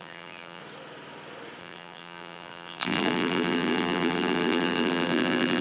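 A two-stroke petrol earth auger engine catches about halfway through and runs on steadily at an even pitch.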